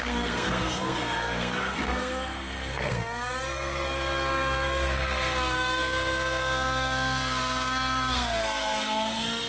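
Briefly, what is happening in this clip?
Goblin Raw 700 Nitro RC helicopter flying aerobatics: its nitro glow engine and rotor run continuously, the pitch rising and falling with the manoeuvres. About five louder rushing swells come as the helicopter swoops close past.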